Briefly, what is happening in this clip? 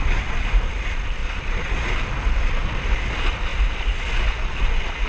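Sailboat hull cutting through open-sea swell: the steady rush and splash of the bow wave, with wind buffeting the microphone in a low rumble.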